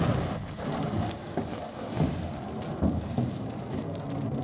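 Jet of water from a garden hose spraying onto the hot, fire-scorched steel side of a file cabinet, spattering on the metal and flashing to steam, to knock off blistered paint.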